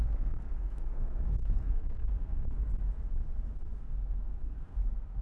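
Steady low rumble of road and engine noise heard from inside a moving vehicle.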